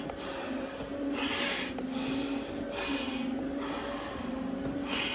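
Firefighter breathing hard through an SCBA face mask and regulator during a stair climb, with a hiss on each breath, repeating about every second, over a steady low machine hum.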